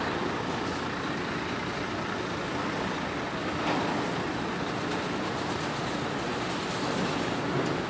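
Steady mechanical drone with a faint low hum, from machinery in a cement plant's truck bag-loading bay.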